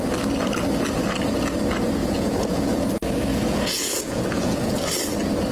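Instant ramen noodles slurped off a fork, two short hissing slurps about a second apart in the second half, over a loud, steady, noisy rumble.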